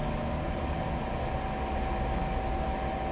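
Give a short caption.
DAB E.sybox inverter-driven booster pump running with a steady motor whine.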